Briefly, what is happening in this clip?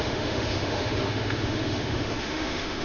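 Battered fritters deep-frying in a large wok of hot oil.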